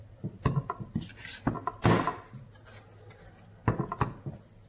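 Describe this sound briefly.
Clear acrylic stamp block with a photopolymer leaf stamp tapping and knocking against an ink pad and cardstock as the stamp is inked and pressed down. Scattered light clicks.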